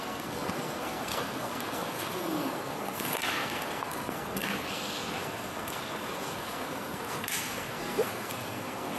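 Steady low hiss of ambient background in a large, empty derelict building, with a few sharp taps and clicks scattered through it.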